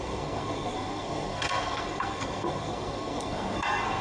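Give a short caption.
Irregular metallic clinks and knocks of tools and parts as a Honda S2000's gearbox is worked loose from underneath.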